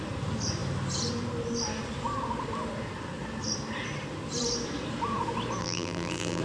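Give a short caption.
Outdoor birdsong: many short, high chirps going on all the time.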